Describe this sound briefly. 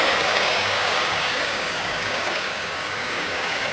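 Hornby Class 06 OO-gauge model diesel shunter running slowly along the track, its small electric motor whirring and its wheels rolling on the rails.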